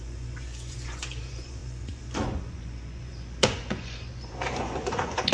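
An open dishwasher being handled: a few sharp knocks and rattles of its tub and wire rack, the loudest just before three and a half seconds in, over a steady low hum.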